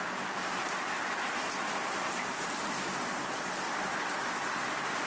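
Windy rain shower: a steady hiss of falling rain, swelling slightly as the wind picks up.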